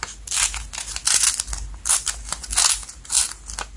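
A sheet of black origami paper torn by hand in a series of short rips, about seven in a row, each a brief crisp tear.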